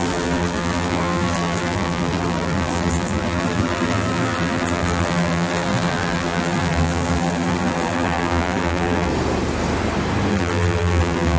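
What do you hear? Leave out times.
Road traffic: a steady wash of vehicle noise.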